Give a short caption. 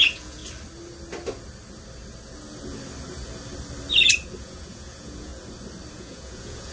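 Budgerigars giving short, sharp chirps, some singly and some in quick clusters of two to four, over a steady hiss.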